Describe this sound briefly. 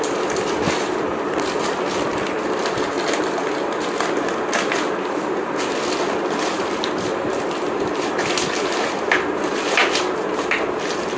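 Plastic courier mailer bag crinkling and tearing as hands pull it open, with a few sharper snaps of the plastic.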